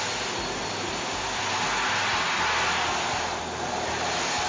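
Mitsubishi Electric Jet Towel Smart high-speed hand dryer cutting in abruptly as hands go under it, then blowing a loud, steady rush of air.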